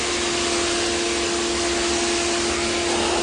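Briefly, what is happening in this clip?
Pressure washer running, a steady motor-and-pump hum over the hiss of the water jet hitting the tiles.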